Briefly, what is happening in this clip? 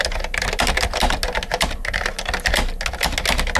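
Typing on a vintage Cherry KFN3 keyboard with Cherry's solid-state capacitive foam-and-foil switches.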